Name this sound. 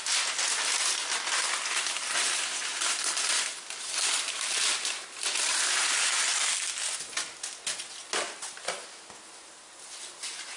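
rag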